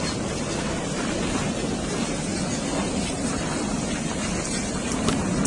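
Steady rushing noise beside an advancing lava flow, mixed with wind on the microphone, and a few sharp cracks near the end.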